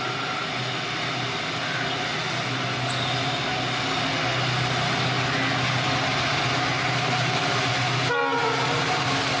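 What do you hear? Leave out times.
Twin EMD WDP4 diesel locomotives, two-stroke V16 engines, working under power with a steady drone that grows louder as they approach hauling a passenger train.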